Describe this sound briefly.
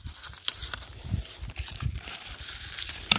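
Rustling and crinkling of green onion leaves and stalks being handled and picked by a gloved hand, with a few sharp clicks.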